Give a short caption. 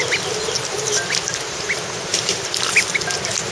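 Runner ducklings peeping in many short calls.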